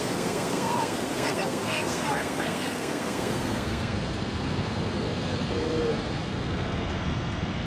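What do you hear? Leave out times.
Ocean surf breaking and washing up the beach, a steady rushing of waves with some wind on the microphone.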